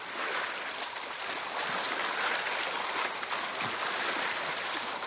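Small waves washing onto a river shore among driftwood, a steady rushing noise that swells and eases a little.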